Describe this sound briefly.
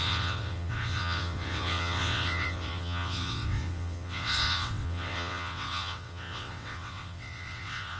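A flock of greylag geese honking steadily.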